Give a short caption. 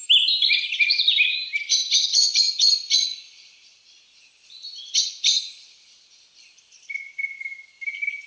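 Small songbirds chirping and trilling in quick, high-pitched phrases, one run after another with short pauses between.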